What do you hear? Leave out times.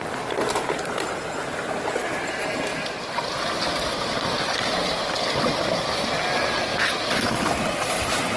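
River water running over rocks, a steady rush that grows louder, with a few sharp clicks and knocks.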